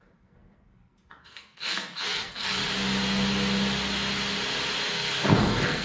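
Cordless drill boring through a race car's body panel to make a rivet hole: a few short starts of the bit, then about three and a half seconds of steady drilling that stops just before the end.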